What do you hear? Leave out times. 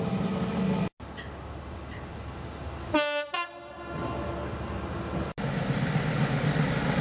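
Horns of passing British passenger trains sounding in short blasts that switch between a lower and a higher note, in a string of separate clips cut abruptly one after another. The engine and wheel noise of the passing trains runs underneath.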